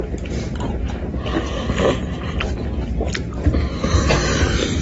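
Close-up chewing and crunching, with irregular sharp clicks and snaps; the loudest come about two seconds in and near four seconds.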